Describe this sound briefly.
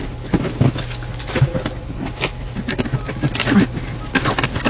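Irregular clicks, taps and crinkles of a flimsy clear plastic figure box and its plastic packaging being handled, with a few sharper clicks.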